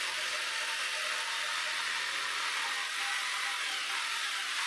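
Corded electric jigsaw running steadily as its blade cuts through a wooden board, a continuous hissing motor-and-blade noise that stops at the very end.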